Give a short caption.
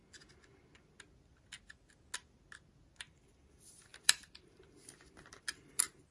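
Saw chain links clinking and rattling against a chainsaw guide bar as the chain is handled and tensioned, with small metallic clicks from a screwdriver at the tension screw.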